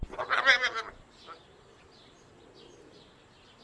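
A goat bleats once, a short wavering call of under a second, followed by faint bird chirps.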